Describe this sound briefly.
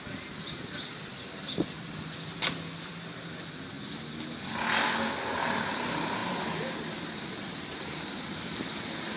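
Town street ambience.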